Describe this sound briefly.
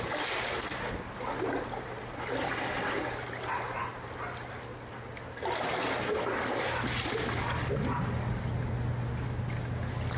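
Swimming pool water sloshing in waves set going by an earthquake, splashing against the pool's edge and slopping over onto the deck in irregular surges.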